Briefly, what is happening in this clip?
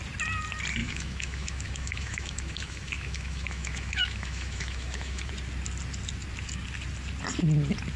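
Cats eating wet food, with many small wet chewing and lapping clicks.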